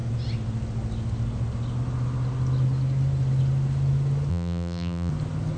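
An engine running steadily with a low hum, its pitch rising a little partway through, with a couple of faint high chirps over it.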